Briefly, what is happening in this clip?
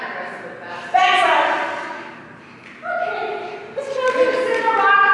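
Indistinct talking in a large hall, in several phrases with short pauses.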